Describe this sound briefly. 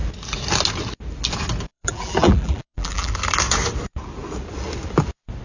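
Wrapped hard candies and their plastic wrappers crinkling and clicking as they are handled and dropped into a small zippered fabric pouch, in short bursts broken by brief dead-silent cuts.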